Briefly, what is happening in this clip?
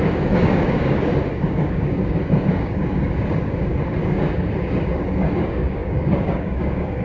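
Osaka Metro 22 series subway car running at speed, heard inside the passenger cabin: a steady rumble of wheels and running gear with a few clicks over rail joints.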